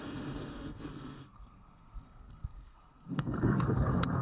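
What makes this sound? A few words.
scuba regulator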